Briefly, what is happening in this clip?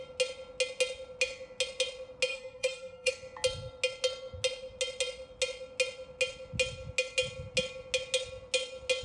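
Agogô bell struck with a wooden stick, playing the traditional candomblé de Angola rhythm.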